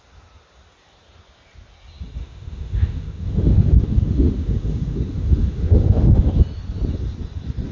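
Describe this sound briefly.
Wind buffeting the microphone in gusts, coming and going.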